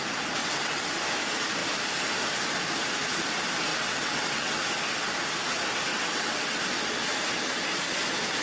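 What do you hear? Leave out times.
Hailstorm: heavy rain and hail pouring down in strong wind, a loud, steady rushing noise.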